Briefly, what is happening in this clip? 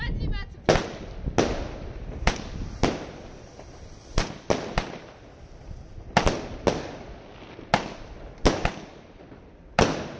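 Pirotecnia El Gato 50-shot, 20 mm consumer firework cake firing: a string of sharp reports.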